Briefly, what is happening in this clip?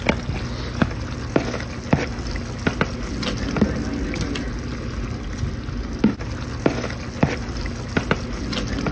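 Plastic spatula stirring a pan of vegetables simmering in coconut milk curry, with sharp clicks and taps against the pan now and then.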